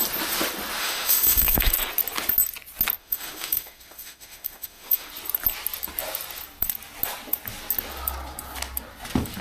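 White trainers being pulled off and set down on a carpeted floor: scattered knocks, clicks and rustling, the loudest thump about one and a half seconds in.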